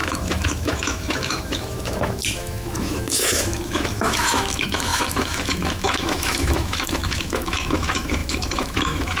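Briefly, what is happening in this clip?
Close-miked eating sounds: wet chewing and smacking of sauce-coated rice, with a wooden spoon scraping and stirring in a metal pan.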